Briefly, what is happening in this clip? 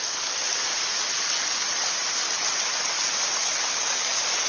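Waterfall pouring off a rock ledge onto boulders.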